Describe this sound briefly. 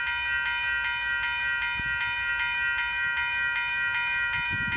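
A level-crossing warning bell rings steadily and rapidly as an exo commuter train of bilevel coaches approaches.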